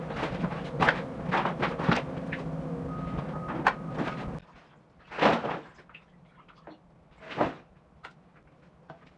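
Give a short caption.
Brown paper being handled and laid into a plastic storage box: irregular rustling, crackling and knocks over a steady low hum.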